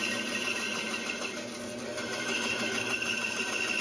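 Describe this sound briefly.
Bandsaw running steadily, its blade sawing through the laminated hardwood riser block of an Ipe bow to shape the riser fade.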